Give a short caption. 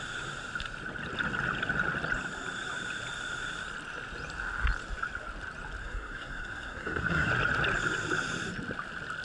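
Underwater sound picked up through a camera housing: a scuba diver's regulator breathing.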